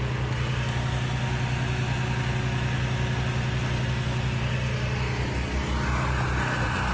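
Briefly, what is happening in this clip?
Gas engine of a pressure washer running steadily.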